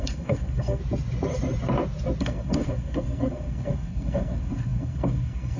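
Threaded bottom cap being screwed back onto the battery handle of a 3-axis smartphone stabilizer by hand: small irregular clicks and scrapes of the threads and fingers on the grip, with a few sharper clicks near the start, about one and a half seconds in and about four and a half seconds in.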